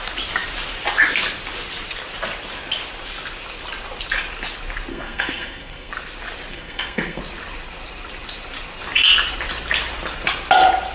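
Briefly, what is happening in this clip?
Baby macaque suckling at and handling a plastic milk bottle: scattered soft wet smacks and clicks, with a few sharper plastic taps.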